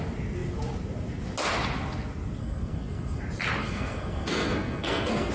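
Softball batting practice: a series of sharp knocks and thuds from bats striking balls and balls hitting the cage netting. The loudest crack comes near the end, with a brief ring after it.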